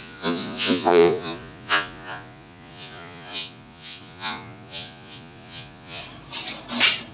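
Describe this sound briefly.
Handling noise from a wire birdcage and a wooden nest box: short, sharp clicks and knocks at irregular intervals.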